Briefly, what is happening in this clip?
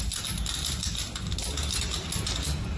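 Light metallic clicking and ticking of hand tools and a compression tester's brass adapter being worked at the glow-plug holes of a bare diesel engine.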